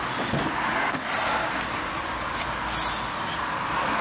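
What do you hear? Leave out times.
Handling around an open car door.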